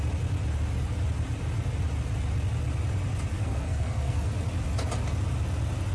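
Side-by-side UTV engines idling steadily, a loud, even low rumble, with a couple of faint clicks about five seconds in.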